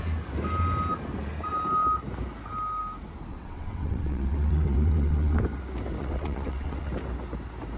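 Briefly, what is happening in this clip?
Heavy diesel vehicle engine running under varying load while its reversing alarm beeps in two runs.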